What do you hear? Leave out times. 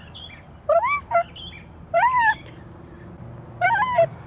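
Bird-like calls.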